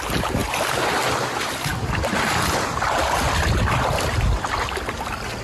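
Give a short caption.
Small waves washing and lapping on a stony shoreline, swelling and falling back in repeated surges, with wind buffeting the microphone.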